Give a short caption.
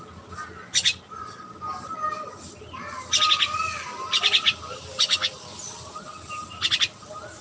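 A myna calling.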